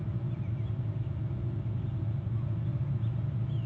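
Steady low rumble, with a few faint high falling chirps near the end.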